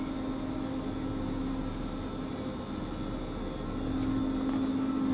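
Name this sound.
chairlift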